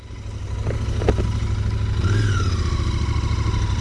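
Royal Enfield Continental GT 650's parallel-twin engine pulling away from a standstill, its sound building over the first second and rising again about halfway through as it accelerates. Two light clicks come about a second in.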